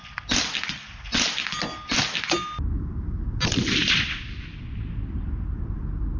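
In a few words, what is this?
rifle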